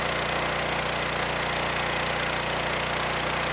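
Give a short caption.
A petrol pressure washer's Loncin G420 single-cylinder engine running steadily at constant speed, driving the pump that feeds a rotary surface cleaner, over an even hiss.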